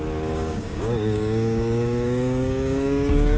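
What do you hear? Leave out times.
Simson S53E moped's two-stroke engine accelerating.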